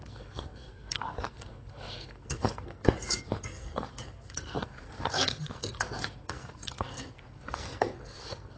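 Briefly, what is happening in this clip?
A person chewing mouthfuls of buff chowmein noodles close to the microphone, with wet mouth sounds and many short clicks as a metal fork and spoon scrape and tap on a ceramic plate.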